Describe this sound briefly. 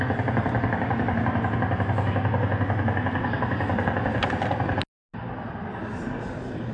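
Helicopter rotor sound played as part of a museum exhibit.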